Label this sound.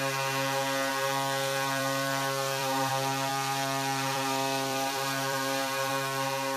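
model aircraft engine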